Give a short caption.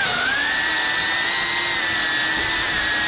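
FPV racing drone's brushless motors and propellers whining at a steady pitch in cruise.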